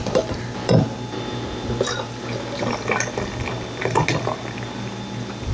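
Thick blended oat drink poured from a blender jar into a glass pitcher, faint liquid splashing and gurgling, with one sharp knock about a second in.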